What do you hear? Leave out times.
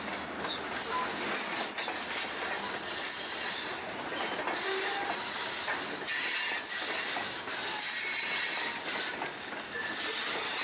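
Covered hopper cars of a Vermont Rail System freight train rolling past close by, their wheels clacking over the rail joints.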